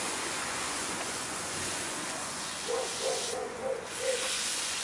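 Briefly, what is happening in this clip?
Water poured from a watering can onto the heated iron tyre of a wooden cart wheel, hissing into steam as the tyre is quenched to shrink it tight onto the wheel.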